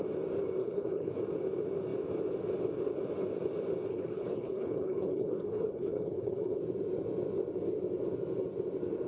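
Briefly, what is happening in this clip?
Waste oil burner running on forced air from a 12-volt bilge blower: a steady rush of flame and air with the blower's whir.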